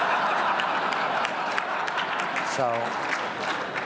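Audience applauding, an even wash of clapping that begins to die down near the end as a man starts speaking again.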